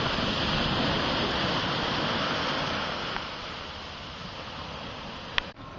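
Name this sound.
wind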